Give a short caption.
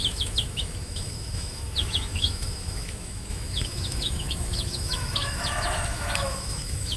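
Young domestic chicks peeping.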